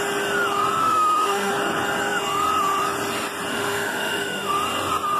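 Bissell Pet Hair Eraser cordless hand vacuum running on a low battery charge, sucking cat hair off a fabric sofa cushion. A steady hum with a whine above it that dips and rises in pitch several times.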